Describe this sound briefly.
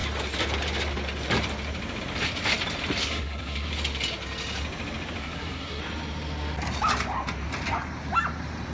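Automated side-loader garbage truck running steadily as it pulls up to the curb.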